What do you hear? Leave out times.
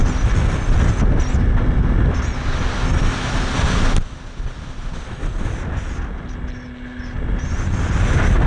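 Wind rushing over the onboard camera's microphone on a ParkZone T-28 Trojan electric foam RC plane in flight, mixed with the whine of its electric motor and propeller.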